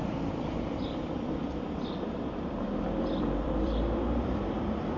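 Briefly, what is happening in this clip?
Steady city-street background of traffic rumble, with short bird chirps now and then.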